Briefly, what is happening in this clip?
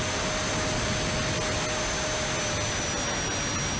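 Twin 70 mm electric ducted fans of an RC A-10 model spooling up to take-off power.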